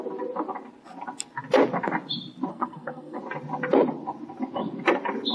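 An adult finch shifting and rustling in a twig nest over its nestlings, close to the microphone: scratchy crackling of nest material with a few sharp knocks about one and a half, three and a half and four and a half seconds in, and a couple of short high chirps.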